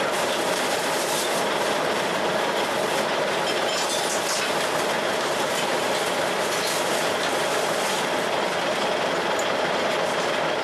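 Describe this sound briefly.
Volvo B10BLE single-deck bus heard from inside while driving: a steady hoovering whoosh from the engine's cooling fan over the engine and road noise. Light rattles and clicks from the interior fittings come through.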